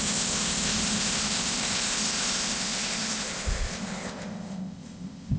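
Bandsaw mill driven by a 13 HP, 420cc Harbor Freight gasoline engine, running steadily while the band blade cuts through a log: a steady hum under a loud hiss. It fades out from about two and a half seconds in, with a short low thump near the end.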